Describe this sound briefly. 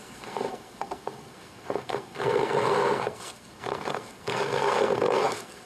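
Hand saw crosscutting a round wooden rail blank, back-and-forth rasping strokes in three main runs with a few short strokes between.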